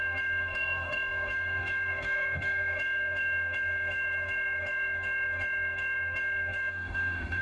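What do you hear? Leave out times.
Railroad grade crossing warning bell ringing with rapid repeated dings while the crossing signals are active.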